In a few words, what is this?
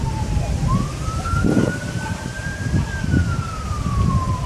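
siren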